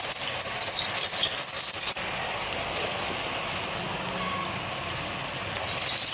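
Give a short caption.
Cornflour-coated potato fingers deep-frying in hot oil: a steady sizzle and bubbling.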